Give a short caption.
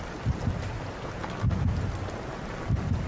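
Steady rain falling on pavement, an even hiss with scattered sharp drips.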